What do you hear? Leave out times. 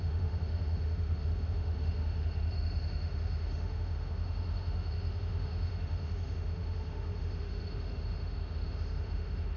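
Norfolk Southern diesel-electric freight locomotive pulling a string of covered grain hoppers slowly away, a deep steady engine rumble that fades gradually as the train recedes.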